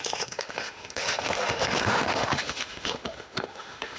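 Rustling, with many light clicks and taps, as hands handle things. A longer spell of rustling runs from about one to two and a half seconds in.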